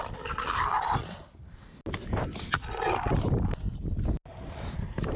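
Stunt scooter wheels rolling over concrete and the scooter grinding along a concrete ledge, with scraping and clacks over a heavy rumble of wind on the microphone. The sound cuts out briefly twice.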